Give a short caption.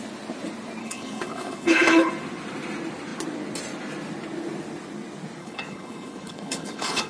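Batuk fritters frying in hot oil in a wok over a wood fire: a steady sizzle with scattered clinks of a metal slotted spoon against the pan.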